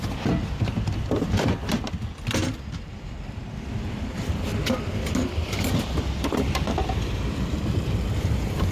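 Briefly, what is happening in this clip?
Irregular knocks, clicks and clatters of discarded plastic and metal household appliances being handled and moved, including a deep fryer's hinged lid and wire basket, over a low steady rumble.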